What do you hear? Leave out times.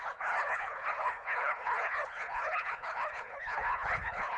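A large team of harnessed sled dogs barking and yelping all together in a constant, excited din, as a team does when it is hitched up and eager to run.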